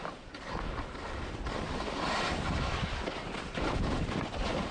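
Skis sliding and scraping down a firm snow slope, with wind buffeting the camera microphone. A hissing edge scrape swells about halfway through, and low thumps follow near the end as the skis ride over bumps.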